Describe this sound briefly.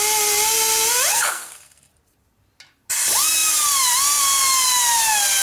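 Die grinder with a rotary burr cutting into the cast-iron cylinder wall of a Ford Model A four-cylinder flathead block, grinding back along a crack.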